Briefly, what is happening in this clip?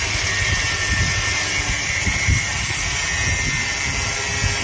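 Corded angle grinder with a cut-off disc cutting through steel bolt ends, a steady harsh grinding.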